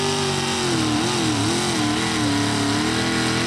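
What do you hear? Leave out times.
Modified two-wheel-drive pulling truck's engine at full throttle, pulling a sled.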